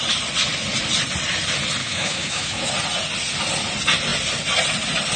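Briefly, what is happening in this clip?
Pressure-washer jet spraying water against a car's underbody, a steady loud hiss with uneven spatter as the water strikes the metal.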